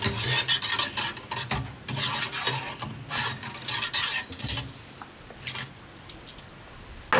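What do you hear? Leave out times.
Metal scraping, rubbing and clinking while a muzzleloading rifle is being reloaded.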